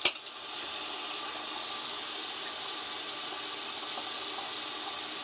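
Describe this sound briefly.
A puppy chewing and tearing at a cardboard panel.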